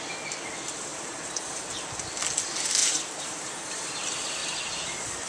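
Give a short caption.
Italian sausages sizzling steadily on a hot charcoal grill grate as their casings sear, with a few light clicks of metal tongs on the grate as more links are laid down.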